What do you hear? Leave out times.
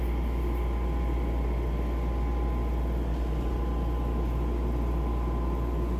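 Cabin sound of an airport people-mover train running along its guideway: a steady low rumble with a constant hum over it.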